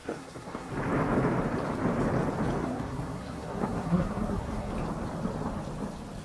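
A long roll of thunder that swells up about a second in and slowly dies away over several seconds, over a faint steady hiss of rain.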